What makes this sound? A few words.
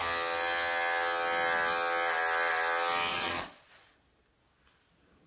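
pet clippers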